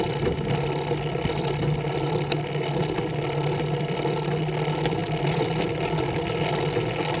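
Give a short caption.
Scorpion trike's engine running steadily at cruising speed, with road and wind noise over a constant low hum.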